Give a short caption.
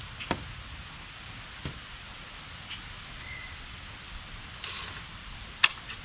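A few sharp knocks and clicks, two of them loud, from a cordless drill being worked against a plywood panel, over a steady low rumble.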